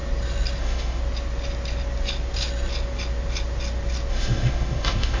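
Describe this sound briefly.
Small metal nuts and washers clicking and clinking as they are handled and threaded onto a steel threaded rod.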